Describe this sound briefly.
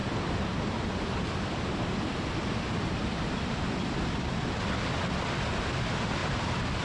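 Lata Kertas waterfall: water rushing and splashing in a steady roar of noise with no break.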